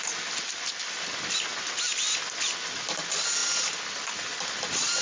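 Small hand-held power screwdriver spinning in short bursts as it backs out small T25 Torx screws, three main bursts in all: one at the start, one about three seconds in and one near the end. Small clicks and taps of the bit and screws come in between.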